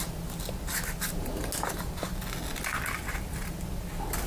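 Scissors snipping through folded white paper: a run of short, irregular cuts with light paper rustling.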